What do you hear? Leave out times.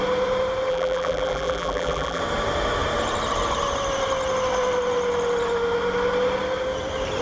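Electric go-kart's motor whining as it laps, its pitch rising as the kart speeds up and dipping into the corners, over and over. A steady high-pitched tone runs underneath.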